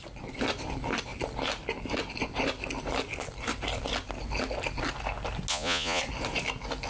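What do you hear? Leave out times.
Close-miked chewing of a mouthful of food with the mouth closed: many small, irregular wet clicks and mouth sounds.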